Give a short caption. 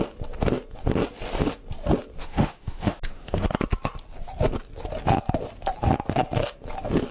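Close-miked crunching of hard, frost-covered ice chunks being bitten and chewed: many sharp crunches in quick, uneven succession.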